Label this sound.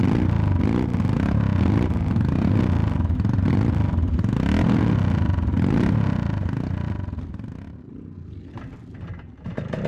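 motorcycle engine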